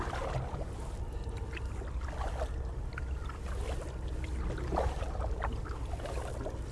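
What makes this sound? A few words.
kayak paddle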